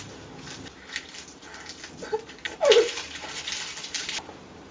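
Crisp lettuce leaves crackling as she stuffs them in and chews, in faint scattered crunches. About three seconds in comes a louder burst of crunching with a short falling whimper-like sound.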